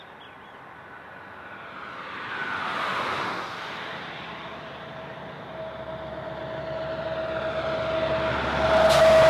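Highway traffic passing: one vehicle rushes by about two and a half seconds in. Then a semi-truck hauling a shipping container approaches with a steady whine that grows louder, and it is loudest as it passes close near the end.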